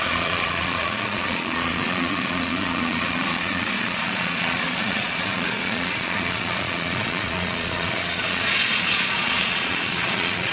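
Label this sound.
hissing noise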